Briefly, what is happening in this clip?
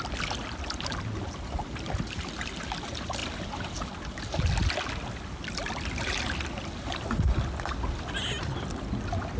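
Small waves lapping and trickling against the breakwater rocks, with scattered light clicks from fishing tackle being handled and a few soft knocks.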